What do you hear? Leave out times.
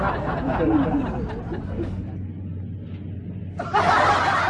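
Several people laughing together.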